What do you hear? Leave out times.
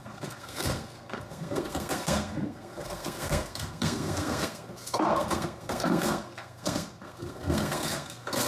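Cardboard shipping boxes being opened and handled: flaps pulled back and packing tape cut, giving irregular rustles, scrapes and knocks.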